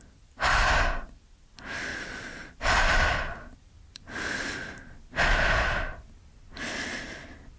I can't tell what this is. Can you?
First, heavy breath, then cries of suffering.
Woman in pain.
Recorded with my AT-2035 and my Tascam.
September 2022